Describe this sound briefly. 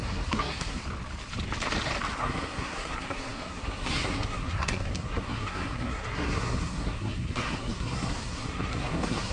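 Wind buffeting an action camera's microphone on a fast mountain-bike descent, over the steady rolling noise of the tyres on a rough trail, with frequent short knocks and rattles from the bike going over bumps.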